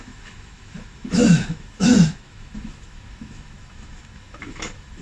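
A person clearing their throat with two short, harsh coughs about half a second apart.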